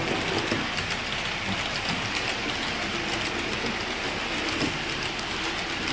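H0-scale model trains running over the layout's track: a steady rolling rumble and hiss of wheels on rail, with many light clicks.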